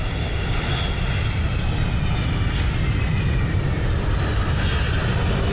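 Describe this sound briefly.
Jet airliner's engines, fading in and growing louder over a low rumble.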